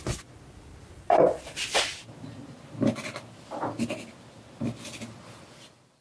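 Round donut cutters pressed and twisted through rolled dough on a granite counter: a series of soft taps and scrapes, plastic on dough and stone, the loudest about a second in.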